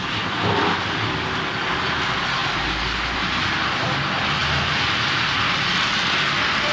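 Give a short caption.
Model train running on layout track: a steady whirring hiss of the locomotive's motor and the wheels on the rails.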